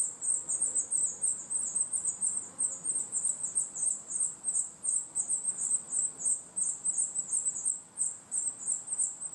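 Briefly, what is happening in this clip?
Black redstart nestlings begging for food: a rapid, unbroken series of thin, high-pitched calls as the chicks gape at the adult at the nest.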